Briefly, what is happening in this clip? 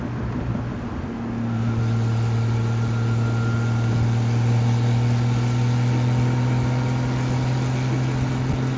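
1967 Triumph Vitesse 2-litre straight-six engine in an open roadster running at a steady cruise.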